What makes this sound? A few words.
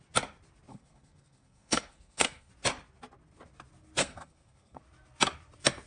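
hand tool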